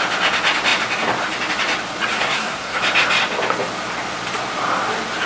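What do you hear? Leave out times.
Fine-tip drawing pen scratching faintly on paper in short, irregular strokes.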